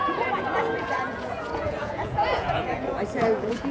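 Overlapping voices of players and courtside onlookers calling out and chattering during netball play, with scattered running footsteps on the court.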